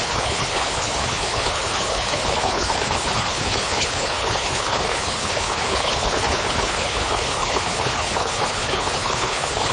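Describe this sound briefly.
Heavy rain splashing into standing water pooled on a flat surface: a steady, dense hiss of countless small drop impacts.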